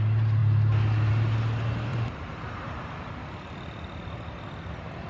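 Airbus A319 jet engines running at taxi power as the airliner swings onto the runway, a steady noise with a strong low hum that cuts off abruptly about two seconds in.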